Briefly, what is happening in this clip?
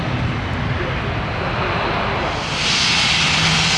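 Jet airliner's engines on approach to land: a steady rumble with a high whine that slowly falls in pitch.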